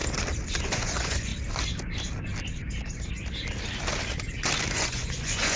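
Light scratching and rustling of dry leaves and soil over a steady low rumble, with a louder rustle near the end.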